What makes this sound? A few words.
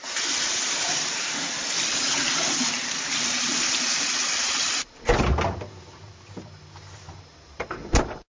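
water tap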